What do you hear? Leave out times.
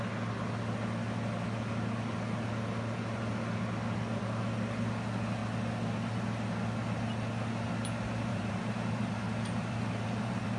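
Steady hum and even rush of air from a 25 kW air-cooled induction heating power source and its forging inductor, running continuously while steel trowel blanks heat in the coil. A low hum holds the same pitch throughout.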